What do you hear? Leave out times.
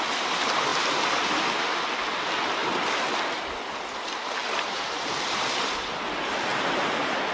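Small surf washing onto a sandy beach, a steady hiss of water that swells and eases gently.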